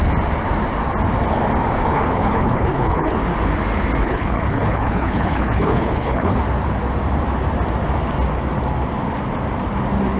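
Longboard wheels rolling over rough asphalt, a steady rumble, with one sharp knock about five and a half seconds in.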